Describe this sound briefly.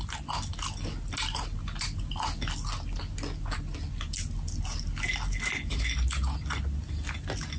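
A person chewing and biting roasted chicken and fried potatoes, with many small crunches and clicks scattered irregularly throughout.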